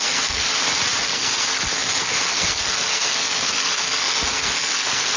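Angle grinder running steadily at speed, whirling a length of string from its spindle. The string's tip is going faster than sound, giving a continuous rapid crackle of tiny whip-like cracks over the motor's steady noise.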